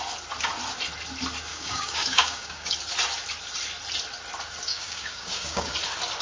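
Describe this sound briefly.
Tap water running in a steady stream onto raw tripe in an aluminium colander, with irregular wet splashes and squelches as hands squeeze and rub the tripe under the flow.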